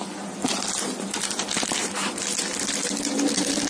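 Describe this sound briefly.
A cat's claws scrabbling and scratching at a woven fabric cover as it rolls and wrestles while playing with a fur toy mouse.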